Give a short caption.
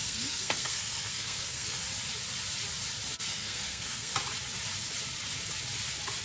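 Spaghetti sizzling steadily in a hot frying pan as it is stirred and tossed with tongs, with a couple of short clicks of the tongs against the pan.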